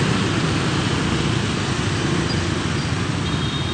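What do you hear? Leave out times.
Road traffic heard from a moving motorbike: a steady rumble of engines and tyre and road noise from the surrounding scooters and motorbikes.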